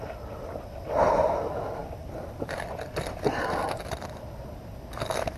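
Rustling, scraping and crackling in grass and dry leaves as a freshly caught pike is grabbed and held down on the ground, in irregular bursts, the loudest about a second in and more around the middle and near the end.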